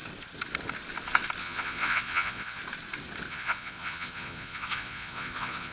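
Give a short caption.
Mountain bike rattling over a rocky, gravelly trail.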